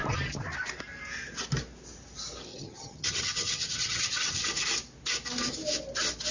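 Hand screwdriver turning screws into the end panel of a metal inverter case: a quick run of short scraping, rasping strokes that starts about halfway in, after quieter handling noise and a single knock.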